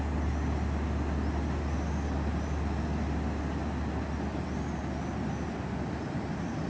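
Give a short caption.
Steady rushing of river water pouring over a low weir, mixed with the rumble of road traffic on a nearby bridge.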